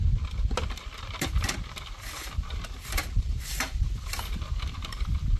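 Irregular sharp clicks and knocks, spaced unevenly, over a steady low rumble.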